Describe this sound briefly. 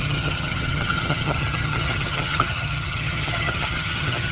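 A vehicle's engine running steadily on the move.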